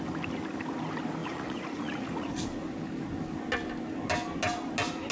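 A quick run of six sharp knocks, starting about three and a half seconds in and spread over about two seconds, over a steady faint hum.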